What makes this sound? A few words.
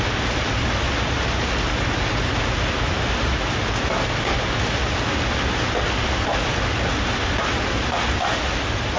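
rain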